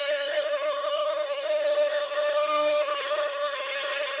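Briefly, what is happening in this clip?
Four-spindle CNC router cutting grooves into a particleboard panel: the spindle runs with a steady whine over a loud, rushing cutting noise.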